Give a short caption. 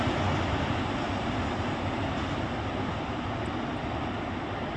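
Freight train of covered hopper wagons rolling past.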